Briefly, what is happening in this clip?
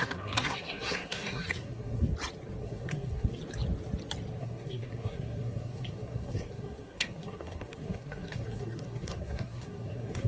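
Siberian husky blowing bubbles into water with its muzzle: irregular wet bubbling, dripping and splashing, denser in a few spells, with a faint steady hum behind.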